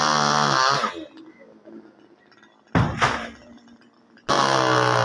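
Top-handle two-stroke chainsaw revved hard in two bursts, each running high and steady for about a second or more: one at the start and one from near four and a half seconds in. In the quiet gap between them, about two and a half seconds in, there is a single sharp knock.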